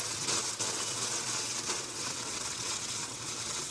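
Thin plastic carrier bag crinkling and rustling continuously as it is handled and crumpled in the hands.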